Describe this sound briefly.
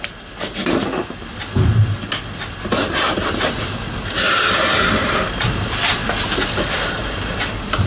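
Metal tailstock of a small hand-built lathe being adjusted and slid along the bed's slideways on its newly fitted gibs: scraping and rubbing of metal on metal.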